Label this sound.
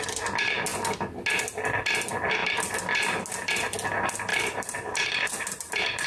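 marbles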